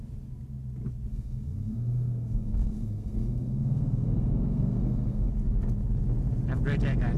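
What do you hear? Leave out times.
2013 Ford Mustang Boss 302's 5.0 L V8 running under way, heard from inside the cabin, with the TracKey track calibration enabled.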